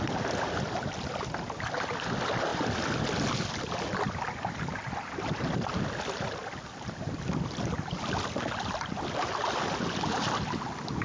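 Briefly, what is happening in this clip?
Water lapping and splashing against the hull of a sailing kayak under way through small waves, with many short slaps, over wind buffeting the microphone.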